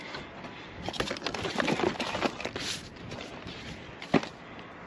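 Cardboard food boxes and plastic packaging rustling and clattering as they are rummaged through by hand in a dumpster, with one sharp knock about four seconds in.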